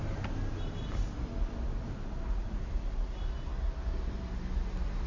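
City street traffic: a steady low rumble of cars and buses passing.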